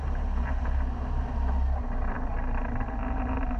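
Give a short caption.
Open off-road jeep's engine running steadily under way, heard close up from the front bull bar, with water spraying from the wheels as it drives through shallow water.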